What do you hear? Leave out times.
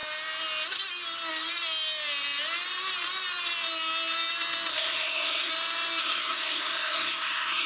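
Dremel rotary tool with a cutoff wheel.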